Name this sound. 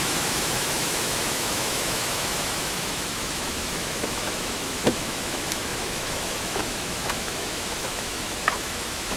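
waterfall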